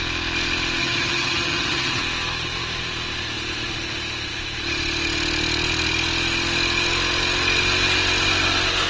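X19 super pocket bike's small engine running under way. It eases off about two and a half seconds in, then pulls again with its pitch slowly rising through the second half.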